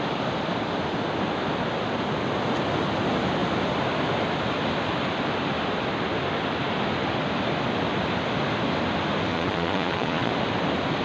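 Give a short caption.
Small waves breaking and washing up a sandy beach, a steady rushing surf.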